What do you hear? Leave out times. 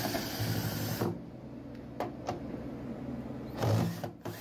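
Cordless drill-driver running in short runs as it backs screws out of a washing machine's plastic tub.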